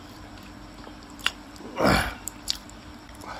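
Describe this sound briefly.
Close-miked eating of gravy chicken feet: wet chewing, biting and lip smacks.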